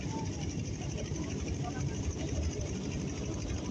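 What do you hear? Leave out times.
Engine of a river passenger boat running steadily as the boat moves along, a fast low rumble with a steady hiss above it.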